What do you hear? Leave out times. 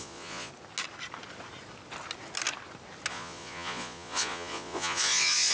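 Camping gear being handled during tent setup: scattered light clicks and knocks.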